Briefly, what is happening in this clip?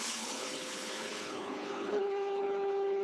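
Historic Formula One cars racing past one after another, their high-revving engines running at full throttle. Each engine note drops sharply in pitch as the car goes by, several times over.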